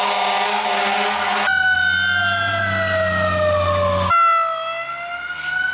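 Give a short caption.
Emergency vehicle sirens in a series of abrupt cuts: rising and falling wails, a fast warbling yelp, a brief steady blare like a horn.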